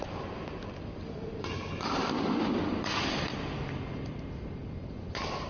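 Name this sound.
badminton racket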